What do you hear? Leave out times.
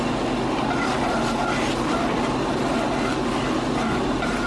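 Cream sauce bubbling in a frying pan on the stove over a steady background hum, with a few light clicks of a spoon against the pan as it is stirred.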